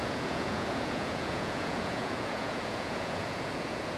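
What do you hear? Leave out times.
Ocean surf: a steady wash of waves breaking and rolling in.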